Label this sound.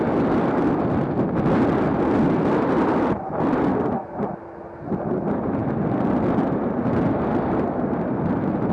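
e-scooter ride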